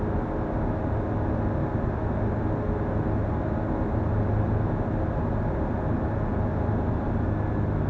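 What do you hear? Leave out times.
Comco Ikarus C42B ultralight's engine and propeller droning steadily in cruise, heard inside the open cockpit.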